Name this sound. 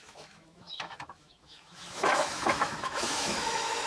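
power tool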